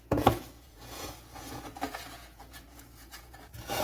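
Aluminium baking tin being handled while cinnamon-roll dough slices are laid into it: one sharp knock about half a second in and a second, softer clatter near the end.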